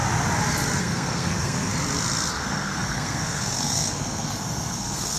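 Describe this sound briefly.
Robinson's cicada (Neotibicen robinsonianus) singing.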